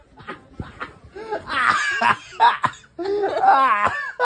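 A fit of laughter with coughing: short rapid bursts at first, then longer, high-pitched laughing that wavers up and down.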